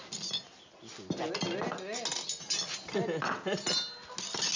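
Hand-forged steel Mèo knives clinking and knocking against each other and against hard surfaces as they are handled, with a loud scrape near the end.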